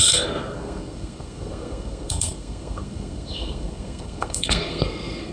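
A few faint computer mouse clicks, one about two and a half seconds in and a couple more near the end, over quiet room tone. The tail of a breath fades out at the very start.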